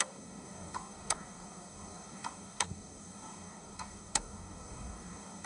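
Computer mouse button clicking in pairs about every second and a half, each pair a fainter click then a louder one, over a low steady hum.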